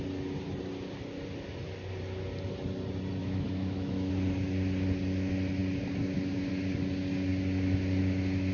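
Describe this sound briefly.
An engine running steadily, a low, even hum that holds the same pitch throughout.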